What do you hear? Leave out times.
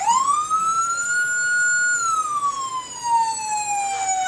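Police car siren on a slow wail.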